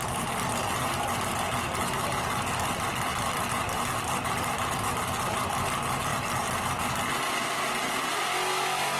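A drag-race car's engine running loud and rough at the starting line. Near the end it launches, and its note climbs as it pulls away down the strip.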